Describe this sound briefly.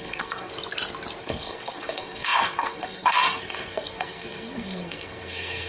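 Water being poured from a plastic jug into a small plastic cup, trickling and dripping.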